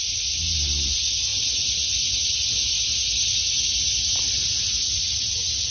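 Steady high-pitched drone of an insect chorus in summer woodland, unbroken throughout, with a brief faint low hum about half a second in.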